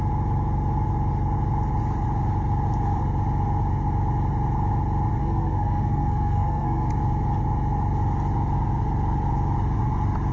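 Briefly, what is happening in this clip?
A steady motor drone with a constant hum that holds the same pitch throughout, and a few faint sharp clicks.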